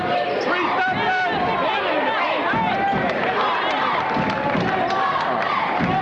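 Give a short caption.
Live sound of a high school basketball game in a gym: a basketball being dribbled on the hardwood floor, many short high squeaks, and the voices of players and the crowd.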